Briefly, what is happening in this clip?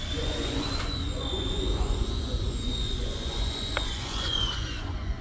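Eachine E129 micro RC helicopter flying, its motor and rotor making a steady high-pitched whine.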